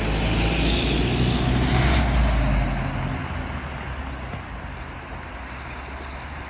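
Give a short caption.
Street traffic.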